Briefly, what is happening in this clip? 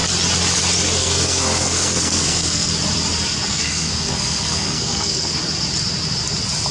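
Outdoor ambience: a steady high-pitched drone with a low rumble underneath, and a few faint short chirps.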